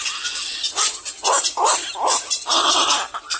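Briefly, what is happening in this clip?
Cormorants calling at the nest.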